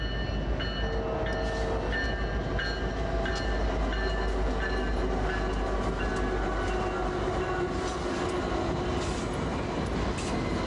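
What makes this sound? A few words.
freight train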